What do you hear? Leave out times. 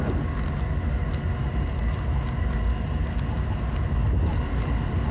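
Steady low rumble of a JR Central 313 series electric train running, heard inside the carriage. Scattered clicks of a Rubik's cube being turned sit over it.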